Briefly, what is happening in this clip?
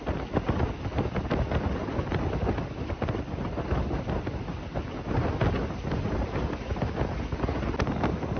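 Wind buffeting the microphone in a moving passenger train carriage, over the steady running rumble of the train, with frequent irregular knocks and rattles.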